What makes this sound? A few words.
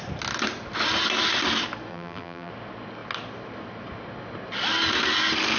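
electric screwdriver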